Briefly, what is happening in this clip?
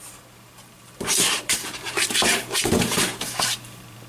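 Handling noise from a Zorki-4 35mm rangefinder camera body and its take-up spool being moved about on a table.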